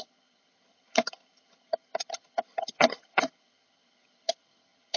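Irregular sharp clicks of a computer mouse and keyboard, about a dozen, bunched in the middle, over a faint steady hum.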